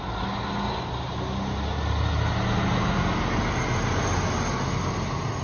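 Fire engines' engines running as the trucks pull out of the station, with a steady low rumble that grows louder as one passes close, about halfway through.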